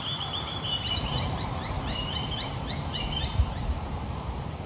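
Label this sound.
bird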